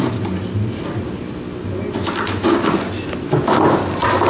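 Hands fumbling with the setup and the camera while starting the Arduino board: a low steady hum, then irregular clicks and knocks with rustling from about two seconds in, the two loudest knocks about a second apart near the end.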